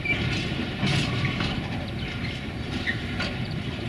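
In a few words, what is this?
freight train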